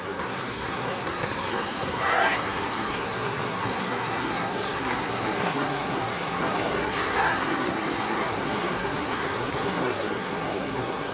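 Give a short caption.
A passing train rumbles and rattles steadily behind a football pitch.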